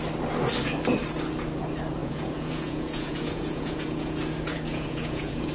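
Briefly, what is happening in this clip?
Cutlery and dishes clinking at a meal: scattered light clicks and taps of a fork against plates and bowls.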